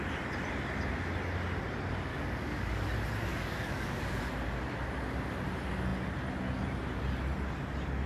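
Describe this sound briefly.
Steady city road-traffic noise: a continuous rumble of passing cars.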